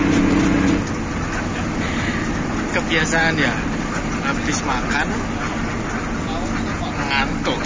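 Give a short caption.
Coach bus cruising at steady speed, heard inside the passenger cabin: a loud, even engine and road drone with a steady low hum.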